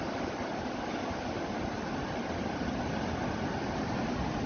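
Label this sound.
stream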